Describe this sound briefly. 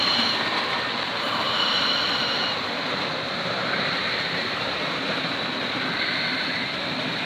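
Several model trains running on a layout: a steady whir of small electric motors and wheels on track.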